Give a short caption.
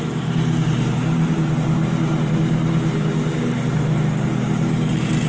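A motor running steadily with a low, even hum and a slow regular pulse.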